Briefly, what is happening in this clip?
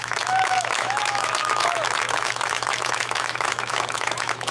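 Crowd applauding.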